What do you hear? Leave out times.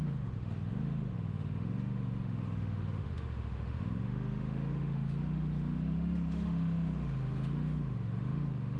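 Off-road vehicle's engine running under changing throttle, its pitch rising and falling again and again, with a few knocks and rattles.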